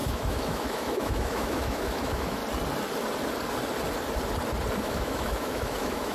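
River rapids rushing: a steady, dense wash of fast-flowing water.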